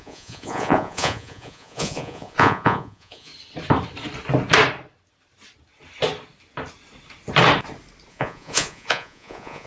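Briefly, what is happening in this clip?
Irregular knocks, bumps and clicks with stretches of scraping and rustling: a heavy wooden planar-speaker frame being handled and taken apart on a bench.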